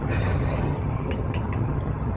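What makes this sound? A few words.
drink can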